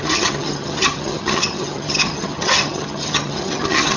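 Farrier's hoof rasp filing across a freshly shod horse's hoof in about seven even scratchy strokes, a little under two a second. This is the finishing stage, rasping the clinched nail ends flush with the hoof wall.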